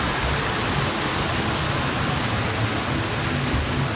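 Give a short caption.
Steady rushing and splashing of water from an artificial rock waterfall spilling into a log flume's water channel, heard from a boat drifting past in the trough.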